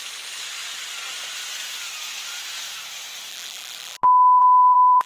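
Floodwater rushing across a road, a steady noise. About four seconds in, this gives way to a loud, steady, pure beep that lasts about a second, a tone laid over an edit.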